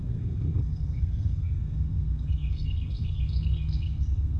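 Songbirds chirping in quick, repeated short calls, thickest in the second half, over a steady low rumble of wind on the microphone.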